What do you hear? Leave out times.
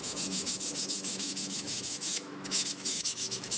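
A damascus steel blade being rubbed by hand with a fine abrasive.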